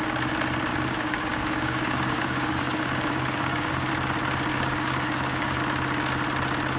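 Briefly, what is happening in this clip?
Singer 328K sewing machine running steadily at speed, stitching a twin-needle zigzag through fabric, with a constant motor hum under the rapid needle strokes.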